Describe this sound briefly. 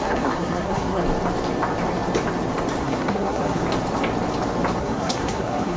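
Pot of greens and ham hocks simmering: a faint steady hum with scattered soft irregular ticks and pops.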